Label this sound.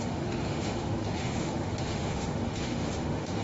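metal file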